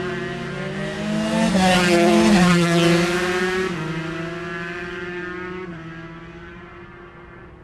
Jacksons Ln, Scarborough, UK - Gold Cup 2020 ...
Gold Cup 2020 ... 2 & 4 strokes Qualifying ... dpas bag MixPre3 ... Monument Out ...